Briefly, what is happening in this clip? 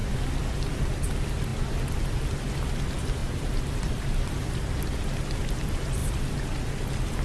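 Steady rain, an even hiss with scattered faint drop ticks, over a steady low hum.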